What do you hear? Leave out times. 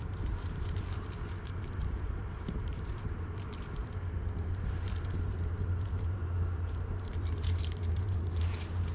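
Close, irregular small clicks and rustles of hands handling fishing tackle while a leader line is rigged, over a steady low hum.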